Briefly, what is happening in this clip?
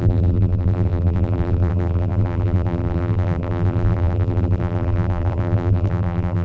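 Wind buffeting an outdoor camera microphone: a loud, steady low rumble with no bird calls.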